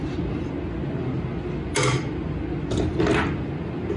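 Metal bar clamps being loosened from a glued-up hardwood panel: one sharp clack about two seconds in, then a small click and a short scraping rattle a second later as the panel is lifted off the bench.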